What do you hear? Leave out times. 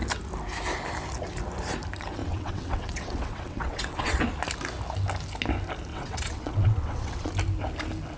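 Close-miked eating: mutton curry and rice being chewed, with soft irregular clicks and squishes as fingers mix rice and curry on steel plates.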